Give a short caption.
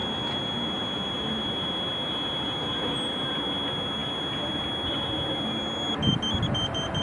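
Steady high-pitched pointing tone from a Tooway (Viasat SurfBeam 2) satellite terminal during dish alignment.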